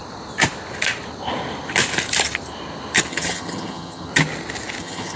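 Shovel digging into dump soil full of buried debris: sharp clinks and scrapes, about seven of them, irregularly spaced, as the blade strikes buried objects.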